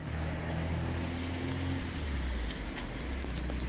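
An engine running steadily with a low, even hum, with a few faint clicks in the last second or so.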